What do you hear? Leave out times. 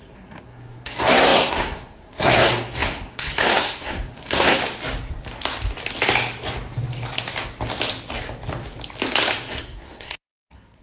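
Slime being pressed, stretched and squeezed by hand, giving sticky crackles and squelches in irregular bursts.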